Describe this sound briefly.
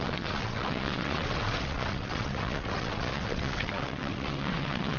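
German Luge 115 sled running down a snowy toboggan track: a steady, loud rumble and scrape of the runners over the packed snow, with wind buffeting the camera microphone.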